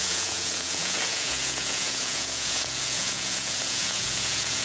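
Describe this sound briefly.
Chilies frying in hot mustard oil in a kadai, with a steel spatula stirring and scraping against the pan in scattered strokes.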